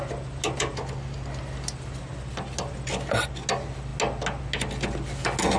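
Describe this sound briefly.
Small metal brake parts of a lawn tractor (bolt, coil spring, bracket) clicking and clinking as they are fitted together by hand.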